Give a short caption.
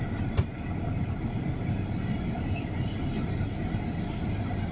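Steady low drone of a bus's diesel engine and road noise heard from inside the passenger cabin while crawling in heavy traffic.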